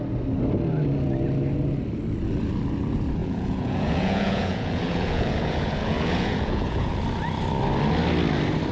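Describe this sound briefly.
Tandem paramotor's two-stroke engine and propeller running as it flies in low to land, the engine note wavering up and down.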